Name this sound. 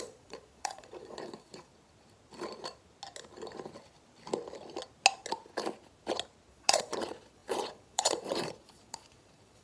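tapping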